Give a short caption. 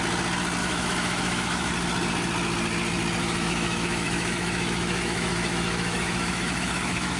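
Engine of a small tracked rice-sack carrier running steadily, its pitch stepping up and down with the throttle.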